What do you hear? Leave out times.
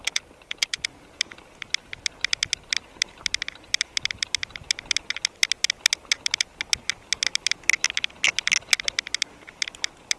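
Mountain bike rattling over a rough, rocky dirt trail.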